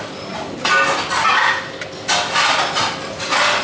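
Hands kneading and mixing minced mutton with raw eggs and spices in a stainless-steel bowl: a series of wet slapping, squishing strokes, roughly one a second, with the steel bowl knocking.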